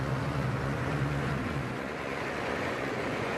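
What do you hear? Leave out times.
Diesel engine of a Doosan Solar 140LC-V hydraulic excavator idling steadily.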